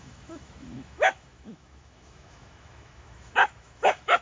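Siberian husky giving short, sharp barks: one about a second in, then three in quick succession near the end.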